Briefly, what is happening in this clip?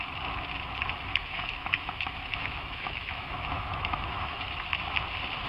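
Steady rolling and wind noise on a helmet-mounted camera riding a mountain bike over a dirt track.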